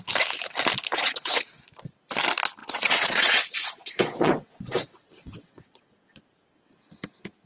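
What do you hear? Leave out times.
A sealed sports-card pack's wrapper being torn open and crinkled by hand: rough tearing and rustling in quick bursts.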